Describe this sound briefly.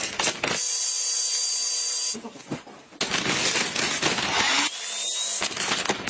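Plastic organizer bins and items being handled and set down, a run of clacks and knocks.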